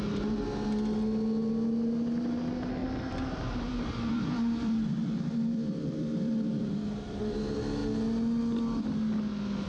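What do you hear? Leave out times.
Kawasaki ZX-6R inline-four engine heard from on board, its pitch rising and falling again and again as the throttle is rolled on and off, over steady wind noise on the microphone.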